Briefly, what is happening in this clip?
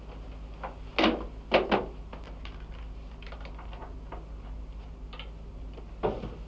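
Light knocks and clicks of furniture and objects being handled and set down.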